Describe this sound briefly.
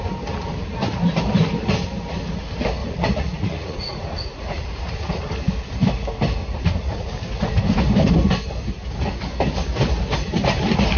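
Moving passenger train of the Kanchanjunga Express heard from an open coach door: a steady running rumble with the wheels clattering over rail joints in repeated clicks, louder in a few surges.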